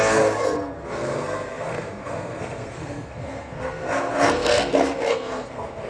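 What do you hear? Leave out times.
Car engine revving hard, its pitch climbing and dropping over and over as the car spins donuts in a smoky burnout.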